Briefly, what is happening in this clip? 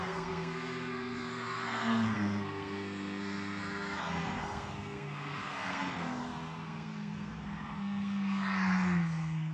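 A line of Ferrari sports cars driving past one after another, each engine note dropping in pitch as the car goes by. Tyre noise from the wet asphalt swells with each pass.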